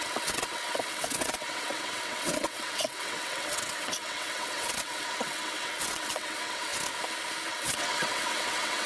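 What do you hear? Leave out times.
Drywall being fitted by hand.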